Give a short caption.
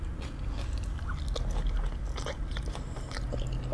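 Close-miked eating: steady chewing with many small crunches and wet mouth clicks, irregular and continuous.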